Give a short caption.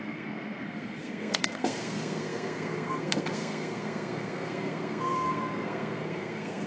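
Automatic tunnel car wash machinery running: a steady mechanical rumble and hiss of motors and water spray.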